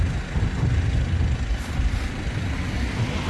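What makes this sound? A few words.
sea waves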